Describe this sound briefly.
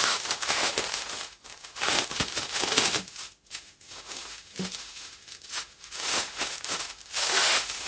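Clear plastic wrapping crinkling and tearing in irregular bursts as a cross-stitch kit is unwrapped by hand.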